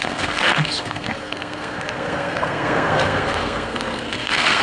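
Typing on a laptop keyboard: quick, irregular key clicks.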